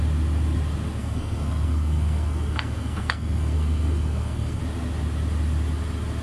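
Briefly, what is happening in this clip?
A steady low hum, like a kitchen appliance's motor.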